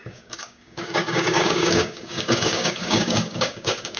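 Knife blade slicing through the packing tape along a cardboard box's seam: a rough, crackling scrape that starts about a second in.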